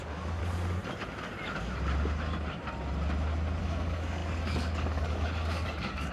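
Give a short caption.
Heavy diesel engine of earthmoving machinery running steadily under load, a deep, even hum with occasional light metallic clanks.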